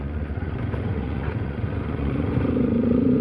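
Modified Bajaj Pulsar RS200 motorcycle's single-cylinder engine running while being ridden, growing louder and rising slightly in pitch over the second half.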